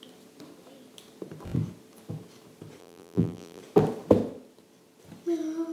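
Hands and feet thumping and slapping on a hardwood floor during a gymnastics floor move: about five impacts, the two loudest close together about four seconds in. Near the end comes a short vocal sound from the girl.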